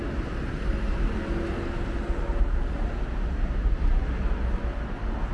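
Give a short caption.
Road traffic under an elevated expressway: a steady low rumble of passing cars.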